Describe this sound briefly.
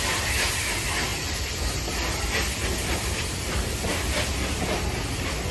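Steam locomotive 34067 Tangmere, a rebuilt Bulleid Battle of Britain class Pacific, pulling away with its train: a loud, steady hiss of steam from around the cylinders.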